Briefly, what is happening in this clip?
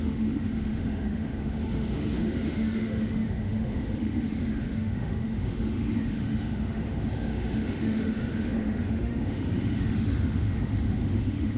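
Double-stack intermodal freight train rolling past close by: a steady rumble of the container cars' wheels on the rails, with a steady low tone running under it.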